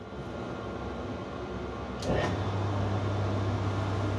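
Metal lathe switched on about two seconds in with a click, then its motor and headstock gearbox running with a steady low hum.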